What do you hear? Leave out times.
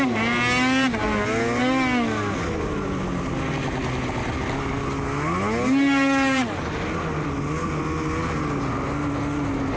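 Polaris Switchback Assault 850 snowmobile's two-stroke twin engine under throttle on the move.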